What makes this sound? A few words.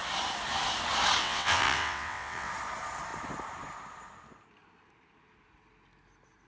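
train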